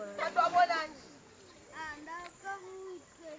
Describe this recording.
…little drama plays and more singing and dancing…